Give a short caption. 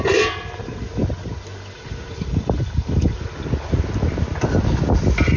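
Clinks and knocks of metal cooking pots and a steel lid.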